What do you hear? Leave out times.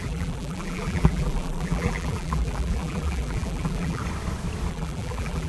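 Water lapping and splashing right by the microphone at the water's surface, over a steady low rumble.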